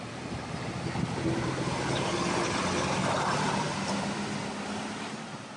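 A vehicle driving through floodwater past the microphone: its engine hum and the rush of displaced water build to a peak about halfway through, then fade.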